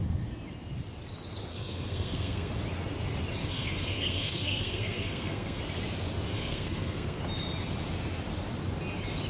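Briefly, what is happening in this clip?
Birds calling in the forest: bursts of rapid, chattering high calls.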